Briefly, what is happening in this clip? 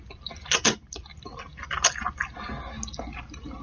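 Close-up wet chewing and smacking of black bean sauce noodles (jajangmyeon).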